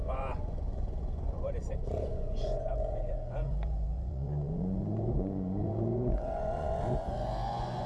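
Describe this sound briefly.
Audi R8's mid-mounted engine running while the car drives, its pitch climbing and falling several times as it revs up and eases off, over a steady low rumble.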